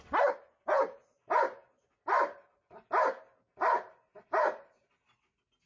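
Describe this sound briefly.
Belgian Malinois barking.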